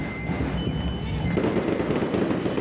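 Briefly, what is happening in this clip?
Strings of firecrackers crackling in a continuous rapid barrage.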